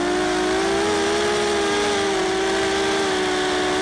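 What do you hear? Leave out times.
ZMR250 racing quadcopter's electric motors and propellers running right beside the onboard camera's microphone, starting abruptly as the motors spin up. A loud, steady whine whose pitch keeps rising and falling with the throttle changes of flight.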